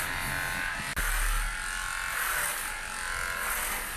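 Corded electric pet clipper fitted with a guide comb, buzzing steadily as it is pushed down through a poodle's curly coat, with a brief break about a second in.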